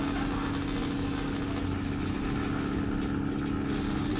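Homemade repstrap 3D printer running while it prints: a steady mechanical hum with one constant tone through it.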